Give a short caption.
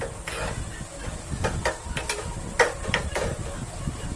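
Metal spoon clinking and scraping against a metal kadai while stirring a thick vegetable kootu.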